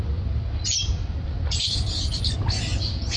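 Infant macaque squealing in short high-pitched bursts, four cries spread over a few seconds, while being held and groomed by its mother.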